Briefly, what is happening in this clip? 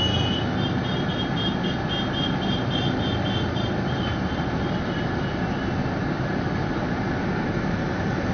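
Steady engine and road noise inside a moving bus.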